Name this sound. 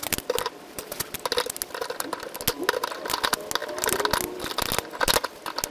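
pliers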